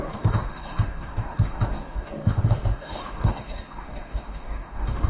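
Irregular, faint clicks of a computer mouse, a dozen or so spread unevenly.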